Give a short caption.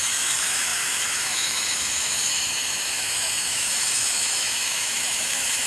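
Firework fountain spraying sparks with a steady hiss.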